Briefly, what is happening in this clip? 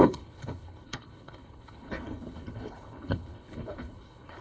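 Freshly caught catfish being handled on a boat and put on a rope stringer over the side.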